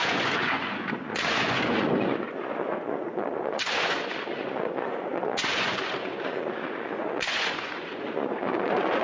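A battery of Civil War-style field cannons firing one after another: six loud booms about two seconds apart, each followed by a long rolling rumble that dies away.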